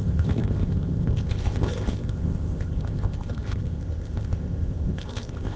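Steady wind buffeting the microphone, with water sloshing against the hull of a plastic sit-on-top kayak. A few sharp knocks sound near the end.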